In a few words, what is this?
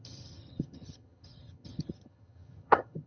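spray paint can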